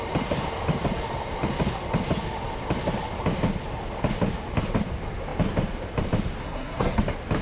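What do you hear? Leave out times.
Freight train passing close by.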